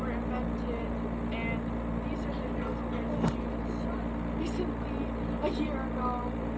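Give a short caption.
A girl's voice speaking in short, indistinct snatches over a steady low hum.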